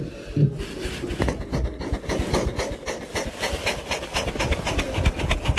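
A cat's fur and face rubbing and pressing against a phone's microphone at very close range, making dense scratchy crackling that grows busier after about a second. It cuts off suddenly at the very end.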